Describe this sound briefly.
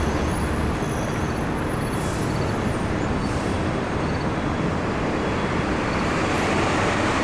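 Subway trains on an elevated line.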